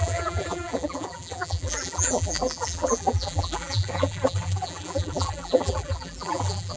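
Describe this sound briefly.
A flock of free-range chickens clucking and calling continuously, many short overlapping calls from several birds at once.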